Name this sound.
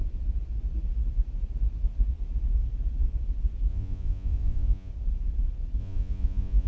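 background noise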